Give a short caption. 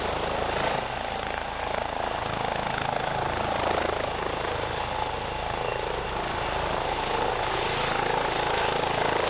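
Airbus H135 helicopter's twin Pratt & Whitney PW206B3 turboshafts and main rotor running at take-off power as it lifts off and climbs away.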